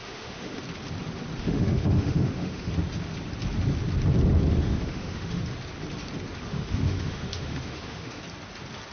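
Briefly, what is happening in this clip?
Steady heavy rain with two long rolls of thunder.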